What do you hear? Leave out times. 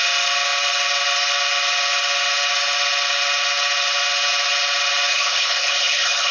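Milling machine running an end mill through a light final finishing pass (about 0.2 mm) on a V-groove in a metal block: a steady whine with several held tones.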